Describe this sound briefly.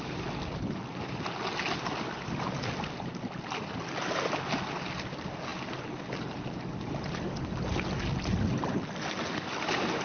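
High-speed passenger ferry passing: its wake and the water rush in a steady noise over a faint low engine hum, with gusts of wind buffeting the microphone.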